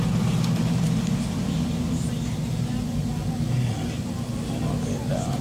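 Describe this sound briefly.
A steady low background rumble, like a motor running, under a few faint clicks and taps of the tablet being handled.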